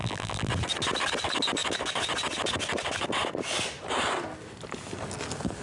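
Foot bellows pump inflating an air chamber of an inflatable boat: a dense rubbing and crackling of the pump being worked for about three and a half seconds, then a short rush of air about three and a half seconds in, quieter after.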